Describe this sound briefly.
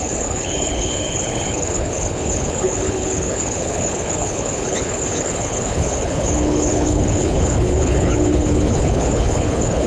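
Crickets trilling in a steady, high-pitched pulsing chorus, over a low rumbling background noise.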